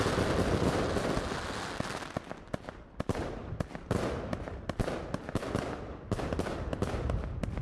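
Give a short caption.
Consumer firework battery going off.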